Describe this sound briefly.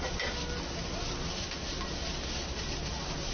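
Chopped capsicum and tomato sizzling in butter in a non-stick frying pan as the pan is tossed.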